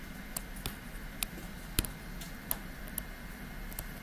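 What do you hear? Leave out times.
Light, irregular clicks and taps of a stylus on a tablet screen during handwriting, over a faint steady hum.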